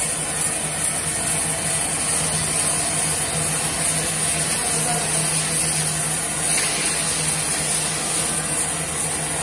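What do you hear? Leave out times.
Multi-blade sawmill machine running steadily as a squared timber block is fed through it on rails and sawn into boards: a constant low hum under an even hiss, with no change in level.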